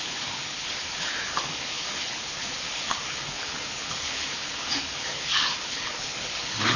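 Steady hiss with a few faint, scattered clicks from a baby sucking and swallowing at a feeding bottle. A short baby vocal sound comes near the end.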